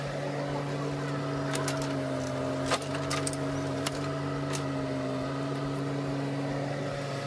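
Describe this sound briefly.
Bobcat E10 mini excavator's diesel engine running steadily under hydraulic load while digging, its pitch sagging briefly several times as the arm works.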